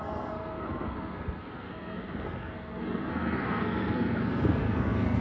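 Diesel freight locomotives approaching, the low drone of their engines growing steadily louder from about halfway through.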